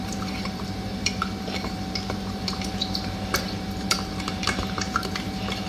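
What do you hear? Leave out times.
Metal spoon stirring coffee in a ceramic mug, clinking repeatedly against the cup's side.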